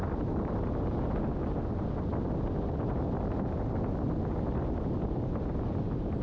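Wind buffeting a GoPro action camera's microphone on a paraglider in flight: a steady, loud, low noise with no letup.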